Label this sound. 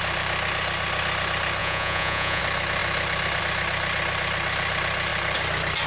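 tractor engine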